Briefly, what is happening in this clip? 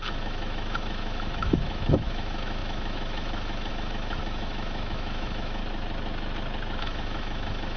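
A vehicle engine running steadily with a low, even hum, with a few brief thumps and knocks scattered through it.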